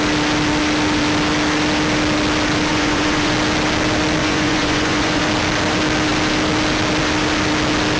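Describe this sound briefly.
Electric motor and propeller of an Electrifly SU-31 RC plane, heard from a camera on board: a steady high whine over heavy wind rush.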